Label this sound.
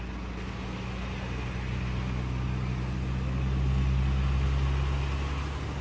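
truck engine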